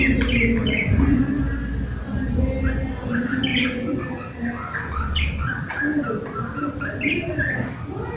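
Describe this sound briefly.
Budgerigars chattering and warbling: a near-continuous stream of short chirps and squeaky notes.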